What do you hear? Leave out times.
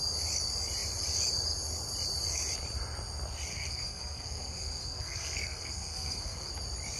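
Chorus of crickets and other insects: a steady high-pitched trill.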